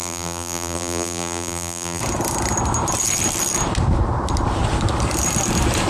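Spinning reel and rod being handled: a fine mechanical rattle that stops with a sharp click about four seconds in, followed by low, gusty wind rumble on the microphone.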